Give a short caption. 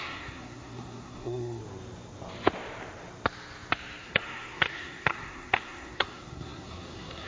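Consumer fireworks going off at night.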